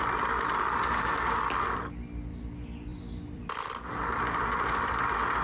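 Electric starter of a 1996 Evinrude 150 V6 outboard cranking the engine very slowly in two attempts. The first runs for about two and a half seconds; after a pause, a click about three and a half seconds in starts the second. The engine does not catch, and the sluggish cranking is the sign of a failing starter motor.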